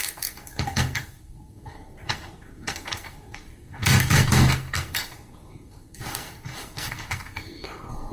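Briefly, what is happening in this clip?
Hard plastic clicks and knocks of 1968 LEGO train set 119 parts being handled and set on the track.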